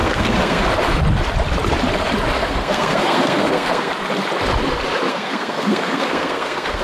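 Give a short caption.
Wind gusting over the microphone above the steady wash of lapping lake water.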